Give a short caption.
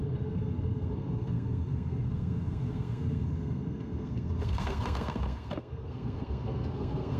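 Turboprop airliner's engines droning steadily, heard from inside the cabin on final approach.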